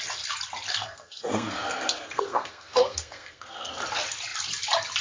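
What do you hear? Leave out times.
Water splashing and sloshing irregularly as a cat is washed while floating in a bath of warm water.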